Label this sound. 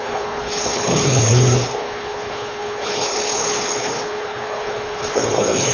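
snoring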